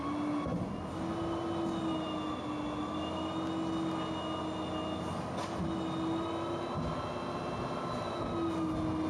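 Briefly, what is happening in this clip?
Peterbilt 320 garbage truck with a Wayne Curbtender automated side-loader working a recycling route.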